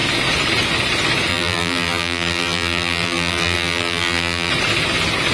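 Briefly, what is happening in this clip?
Helicopter in flight, heard from on board: a steady drone of engine and rotor noise that does not change.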